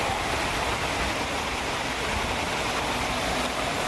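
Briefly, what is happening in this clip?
Rows of arcing fountain jets splashing down into a pool, a steady rush of falling water.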